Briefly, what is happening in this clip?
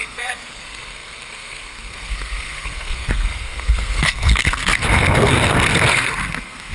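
Steady rush of canyon water.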